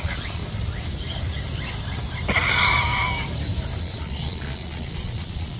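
High steady whine of a small drone's propellers overhead. About two and a half seconds in comes a click and then a high squeal lasting about a second, the loudest sound here.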